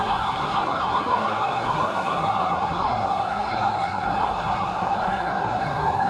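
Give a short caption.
Several sirens sounding at once.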